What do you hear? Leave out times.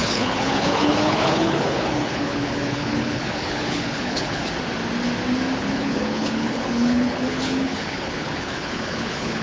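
Steady, loud noise of a running engine and street traffic, with faint wavering voices under it.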